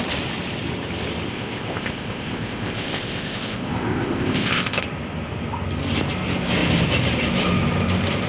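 Red chili sauce sizzling and bubbling in an aluminium wok, a steady hiss. About four and a half seconds in, a handful of cockles tumbles into the wok with a clatter of shells, and a few scattered clicks of shell follow.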